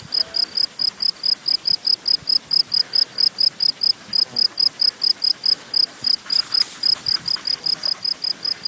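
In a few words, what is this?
cricket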